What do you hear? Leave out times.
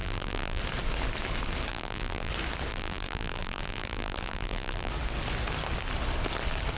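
Rain falling on wet paving stones and cobbles: a dense, steady patter of drops over a constant low rumble.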